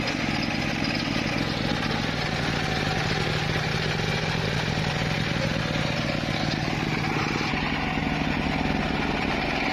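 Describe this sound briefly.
Engine running steadily, its pitch and loudness changing abruptly several times.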